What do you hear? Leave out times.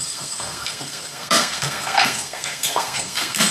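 Dogs playing on a hardwood floor: irregular clicks and scuffles of paws and claws on the wood, with occasional short dog noises.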